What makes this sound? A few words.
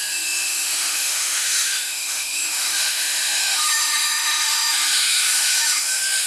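rotary tool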